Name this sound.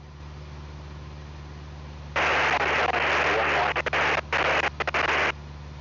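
aircraft engine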